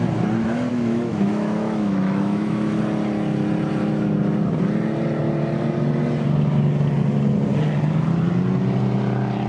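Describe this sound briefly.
Several small speedway race cars' engines revving up and down as the cars race around the track, the pitch rising and falling through the laps.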